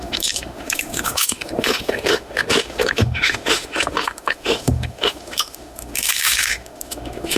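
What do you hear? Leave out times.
Close-miked chewing of crunchy ridged potato chips, a dense run of sharp crackling crunches.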